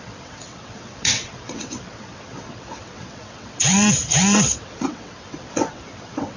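Small precision screwdriver working a side screw of an Oukitel WP6 phone's case. About three and a half seconds in there are two short, raspy squeaks, each rising and falling in pitch, followed by a few light clicks.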